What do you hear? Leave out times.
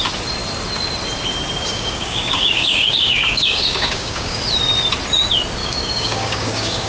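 Songbirds chirping and warbling on and off.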